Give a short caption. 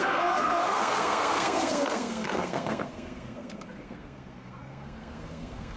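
Turbocharged drag cars, an RB25DET-powered Nissan 200SX (S13) and a Subaru Impreza, accelerating flat out down the strip.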